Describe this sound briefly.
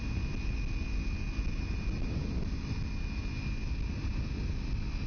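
Kawasaki Ninja 300 parallel-twin engine running at a steady cruise under heavy wind and road rumble on the microphone, with a steady high whine over it.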